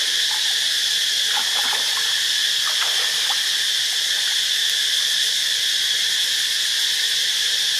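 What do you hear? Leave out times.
Steady, high-pitched drone of a daytime insect chorus. A few brief splashes come from a monkey moving in the shallow water.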